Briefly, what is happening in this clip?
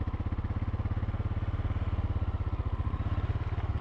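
Honda NX650 Dominator's single-cylinder four-stroke engine running as the motorcycle is ridden, the revs rising and falling.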